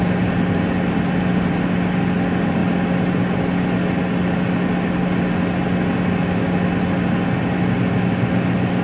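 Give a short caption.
Steady low machine hum with a faint hiss, unchanging throughout.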